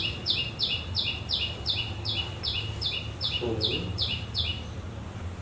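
A bird chirping: a quick, high two-note call, a falling note then a lower one, repeated about three times a second for about five seconds before it stops.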